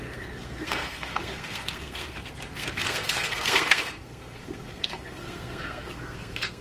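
Chewing a mouthful of sandwich wrap while paper sandwich wrappers crinkle and rustle as they are handled, loudest between about two and a half and four seconds in, with a few short crackles later.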